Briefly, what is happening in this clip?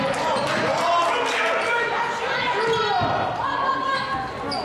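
A basketball being dribbled and bouncing on a hardwood gym floor.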